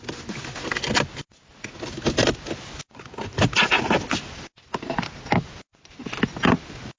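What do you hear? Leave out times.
Microfiber cloth wiping and rubbing the dashboard and mirror inside an SUV: short scrubbing and swishing strokes in stretches that cut off abruptly.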